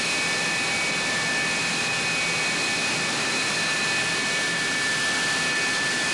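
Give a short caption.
Lockheed F-104 Starfighter's General Electric J79 turbojet during start-up.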